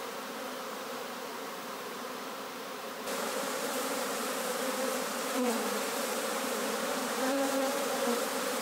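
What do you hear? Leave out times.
Honeybees buzzing around an opened hive as they are brushed off a frame of queen cells.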